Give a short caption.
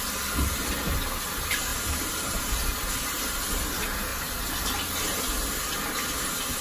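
Bathroom tap running steadily into a sink as shaving lather is rinsed off a face.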